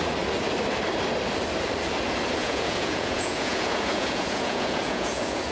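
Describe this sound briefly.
CSX freight train running through at speed.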